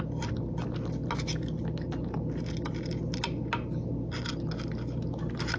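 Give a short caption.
Domestic cat chewing and crunching dry kibble from a dish, in many quick irregular crisp clicks, with a spoon now and then scraping in the dish. A steady low hum lies underneath.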